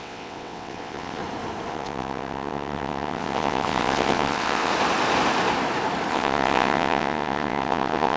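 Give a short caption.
Regional train hauled by an E464 electric locomotive running past on the track.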